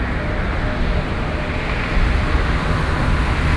walking on the Road, Traffic Sound, Aircraft flying through
5 May 2014, 14:29